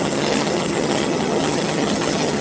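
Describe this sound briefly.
E6ACTd (Newag Dragon) electric freight locomotive passing at speed.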